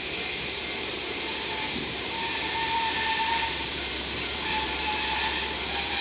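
KiHa 40-series diesel railcar train running slowly past, with a steady low rumble of engines and wheels and a faint high squeal that comes and goes from about two and a half seconds in.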